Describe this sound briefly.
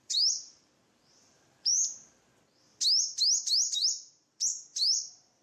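Male purple sunbird singing: a fast run of sharp, high-pitched notes.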